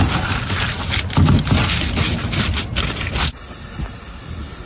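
Aluminium foil crinkling as it is handled and pressed onto a tray, an irregular papery crackle. It cuts off about three and a half seconds in, leaving only a faint low hum.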